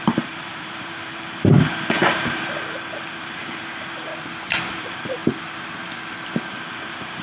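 Cats playing with a wand toy on a carpeted floor: a dull thump a little under two seconds in, a brief rustle just after, then a sharp click near the middle and a few small knocks, over a faint steady hum.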